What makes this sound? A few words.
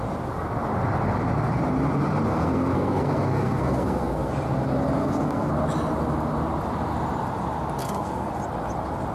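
vehicle, horse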